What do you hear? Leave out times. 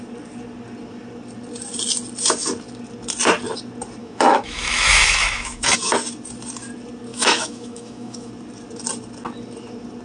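Kitchen knife chopping an onion on a plastic cutting board: sharp, irregularly spaced knocks of the blade on the board, with a few longer scraping sounds in between.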